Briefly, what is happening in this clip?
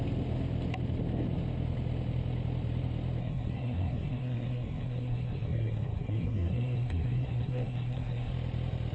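Kawasaki Z800 inline-four engine running steadily at road speed, heard from on the bike.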